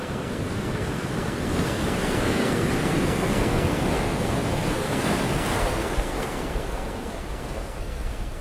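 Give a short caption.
Ocean surf on a beach.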